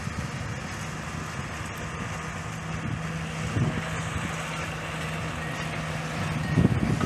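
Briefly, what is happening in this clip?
Small steam locomotive train passing slowly, behind a motor track car: a steady low hum and rumble.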